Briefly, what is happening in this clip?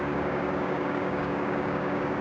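Kolb ultralight aircraft's pusher engine and propeller running at a steady drone in level flight.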